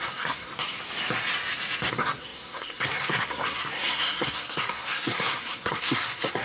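A long wooden paddle stirring thick food in a blackened metal pot over a wood fire: irregular soft knocks and scrapes of wood on metal.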